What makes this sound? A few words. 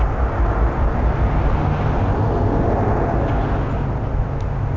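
mechanical hum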